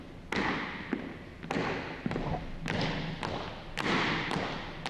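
Marching footsteps of a color guard team in step on a hardwood gym floor. Hard-soled shoes strike in a steady cadence, about two steps a second, each step echoing briefly off the hall.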